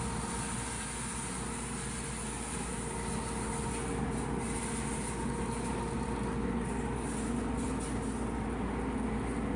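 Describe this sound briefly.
Industrial dust extraction system running at the suction hood of a two-tray sorting machine's bean tray: a steady machine hum with a constant mid-pitched tone under a hiss of rushing air.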